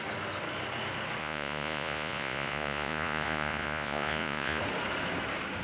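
Steady rain falling, an even rushing noise that holds at one level throughout.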